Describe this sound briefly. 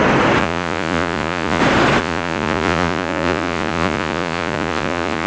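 Fast-flowing river rushing over stony shallows and rapids: a steady, even wash of water noise.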